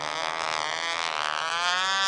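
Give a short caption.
Small engine of a Nobler control-line model airplane running flat out as the plane flies laps.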